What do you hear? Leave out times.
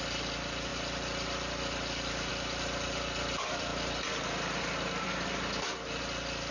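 DR K28 Pro log splitter's small gas engine running steadily, with a few sharp cracks and knocks as the ram drives through hardwood.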